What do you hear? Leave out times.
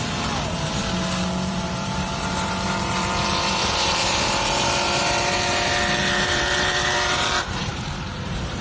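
Car engine at full throttle, heard from inside the cabin, pulling hard through the gears.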